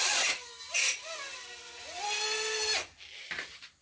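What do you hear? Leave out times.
Small quadcopter drone's motors and propellers whining at a steady high pitch.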